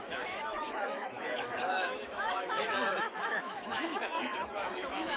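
Chatter of several people talking at once around an outdoor crowd.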